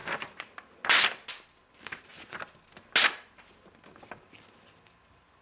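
Emerson Persian folding knife's blade slicing through a sheet of paper in a sharpness test. There are two loud crisp slices, about a second and a half and three seconds in, with smaller crackles of paper between them.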